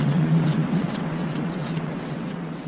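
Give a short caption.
Scratching at a scalp along the hairline to lift seborrheic dermatitis dandruff flakes.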